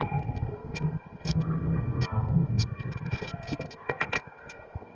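Kitchen knife chopping and crunching through styrofoam on a wooden block: a run of sharp clicks and crunches, with three louder knocks a little after four seconds in.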